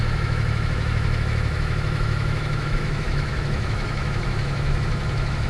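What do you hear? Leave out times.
Engine of a 45 series Toyota Land Cruiser running at low speed as it is driven, heard from inside the cab: a steady low drone with small shifts in pitch.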